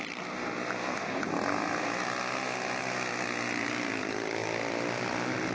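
Several racing quads' engines running hard at high revs together, the pitch wavering up and down as they accelerate through the bends.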